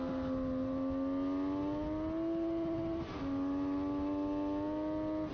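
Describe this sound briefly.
Motorcycle engine at racing speed with heavy wind rush.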